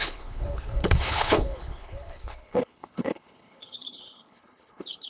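Clunks and rumbling handling noise as a wooden hive roof is handled, with a couple of sharp knocks. Then it drops to a quiet stretch: a faint steady buzz of honeybees at the nuc entrances, with a few short bird chirps near the end.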